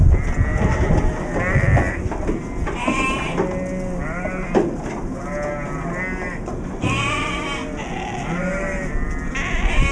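A flock of sheep bleating again and again, several quavering calls overlapping one after another, over a low rumble.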